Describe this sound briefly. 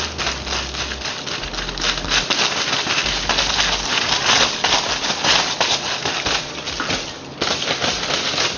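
Sheets of aluminium hair foil crinkling and rustling as they are handled and folded around bleached hair sections: a continuous run of small crackles.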